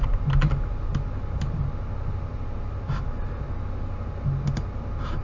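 Scattered sharp clicks from a computer input device on a desk, some in quick pairs, over a low steady hum.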